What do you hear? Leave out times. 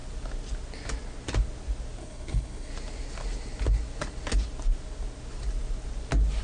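Panini Prizm football cards being sorted by hand: the stiff chromium cards click and snap against each other in irregular sharp ticks, a few of them louder, with small knocks of handling.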